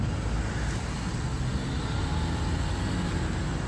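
Steady low rumble of outdoor background noise, with no distinct events.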